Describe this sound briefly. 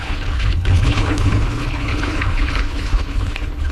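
Mountain bike rolling fast down dry dirt singletrack, heard from a chest-mounted action camera: a steady low rumble of wind buffeting and tyres on dirt, with scattered clicks and rattles from the bike.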